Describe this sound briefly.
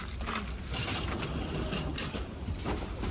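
An engine runs steadily with a low hum, under irregular sharp knocks and clattering.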